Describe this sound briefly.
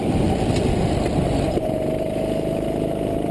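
Go-kart engine running hard, heard close up from on board the kart. Its pitch rises as the kart accelerates and drops when it eases off for corners, several times over.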